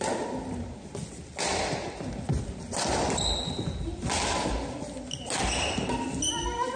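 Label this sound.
badminton racket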